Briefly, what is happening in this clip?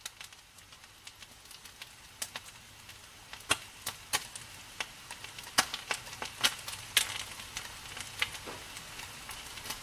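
Burning wood or charcoal fire crackling.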